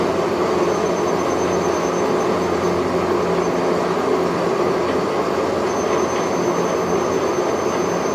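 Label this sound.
inclined lift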